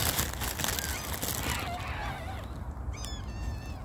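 Short high-pitched calls of Canada geese and gulls, a few scattered calls and then a quick run of them about three seconds in. A brief rush of noise comes in the first second.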